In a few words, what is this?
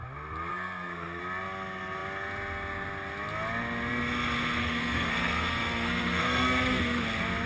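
snowmobile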